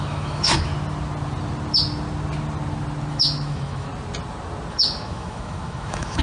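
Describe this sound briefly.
A bird chirping over and over.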